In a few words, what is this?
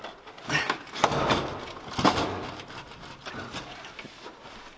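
fuel pump handling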